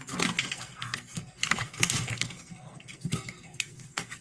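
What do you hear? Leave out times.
Irregular small clicks and rattles of push-on wire connectors being worked off the terminals of an air conditioner's starting capacitor.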